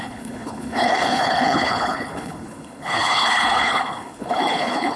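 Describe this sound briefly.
Heavy, slow breathing.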